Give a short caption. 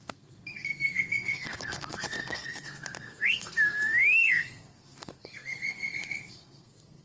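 Cockatiel whistling: short rising and falling whistled phrases repeated again and again, with a few sharp clicks in between.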